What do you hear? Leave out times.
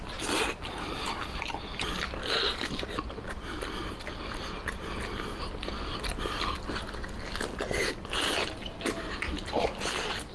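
A person biting into and chewing a braised pork knuckle held in both hands, with irregular mouth clicks and smacks throughout.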